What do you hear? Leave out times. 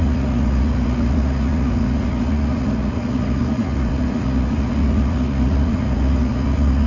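A steady low mechanical hum with a constant background noise, unchanging throughout and with no distinct sounds standing out.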